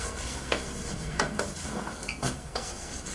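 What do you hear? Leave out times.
Chalk writing on a blackboard: a dry scratching with several sharp ticks as letters are stroked and dotted.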